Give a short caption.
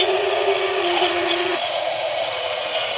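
RC model Kobelco SK200 excavator's electric motors whining as the boom and arm move, over a steady motor hum. The whine comes in spells.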